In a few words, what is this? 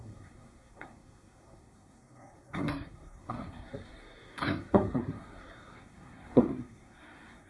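golf putter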